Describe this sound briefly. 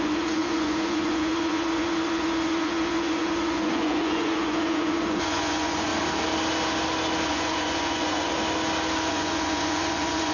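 Stromab Matrix F upstroke crosscut saw running, a steady hum over an even rush of noise.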